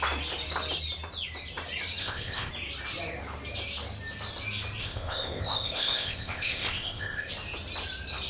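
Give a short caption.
Lovebirds singing: a fast, nearly unbroken stream of high-pitched chirps and trills, with several calls overlapping.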